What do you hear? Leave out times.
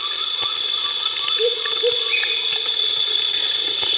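Chirping insects.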